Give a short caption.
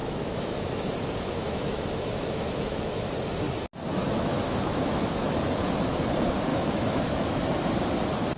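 Steady rushing of a river waterfall pouring over a rocky weir.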